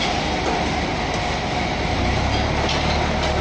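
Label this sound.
forklift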